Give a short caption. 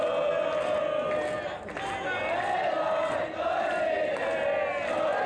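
Baseball crowd's cheering section chanting and shouting in unison, many voices carrying on without a break.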